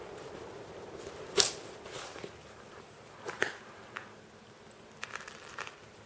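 Irregular crunching footsteps and small clicks, with a sharp click about one and a half seconds in as the loudest sound.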